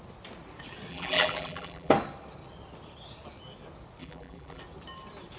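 Steel rail sections being handled on tarmac while temporary track is laid: a short scrape, then one sharp clank about two seconds in. Occasional faint bird chirps in the background.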